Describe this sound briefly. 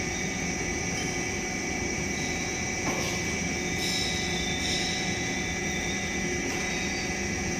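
Electric scissor lift's drive motor running steadily with a constant whine as the platform rises.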